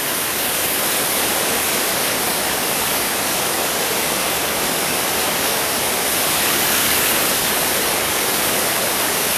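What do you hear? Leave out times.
River water rushing over rocky shoals and ledges.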